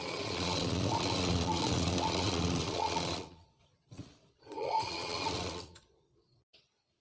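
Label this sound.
sewing machine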